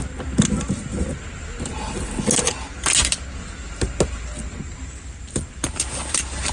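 Pliers clicking and clinking against the metal gear-lever shaft and knurled shift-knob insert as the old knob is worked off, with two louder clanks about two and a half seconds in.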